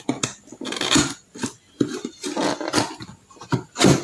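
Cardboard box being handled and its inner tray slid out: an irregular run of short scrapes and taps, the sharpest about a second in.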